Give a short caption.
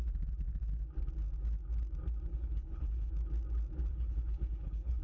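Steady low rumble of wind and road noise on a road bike's handlebar-mounted camera as the bike climbs.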